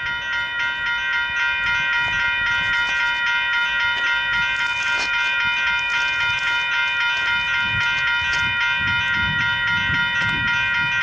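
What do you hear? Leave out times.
Railroad grade-crossing warning bell ringing continuously.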